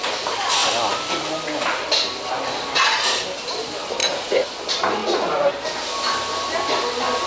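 Restaurant dining-room noise: background voices over a steady hiss, with occasional clinks of tableware.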